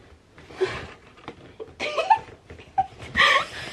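A woman laughing and giggling with excitement, with a few short knocks from a large cardboard box being handled.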